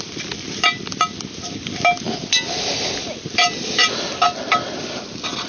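A metal utensil stirring a curry base in a Dutch oven, knocking against the pot in several sharp, ringing clinks, over the sizzle of the onion, garlic and spices frying.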